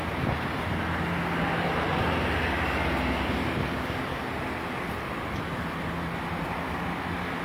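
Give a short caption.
Road traffic on a seafront road: a continuous rush of passing cars.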